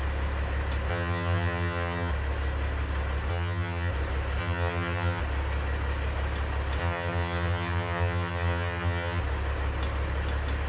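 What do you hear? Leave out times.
Caterpillar C15 diesel of a 2006 Peterbilt 379 semi truck idling steadily with a low drone while the rig creeps backward, heard from outside the cab beside the exhaust stack.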